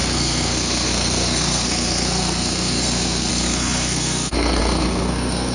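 Wood-Mizer LT15 band sawmill running with its blade cutting through a sugar pine log: a steady engine drone under a dense sawing hiss. The sound briefly drops out and changes character about four seconds in, then carries on.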